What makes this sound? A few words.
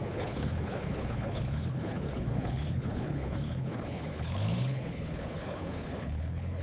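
tank engine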